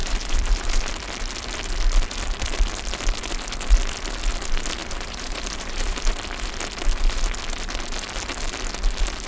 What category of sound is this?
Sound effects > Objects / House appliances